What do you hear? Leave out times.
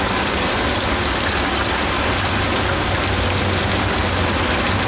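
Steady rain falling on lawn and floodwater.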